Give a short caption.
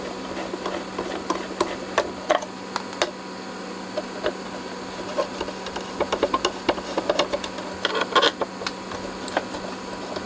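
Hand screwdriver turning out the small screws in the metal top cover of an effects unit.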